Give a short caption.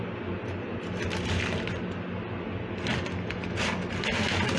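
Crab shells and claws clattering and scraping against each other and the stainless steel sink as a hand rummages through a pile of blue swimming crabs, in irregular bursts of clicks, over a steady low hum.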